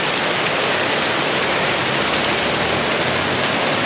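Steady rain falling, an even hiss with no change.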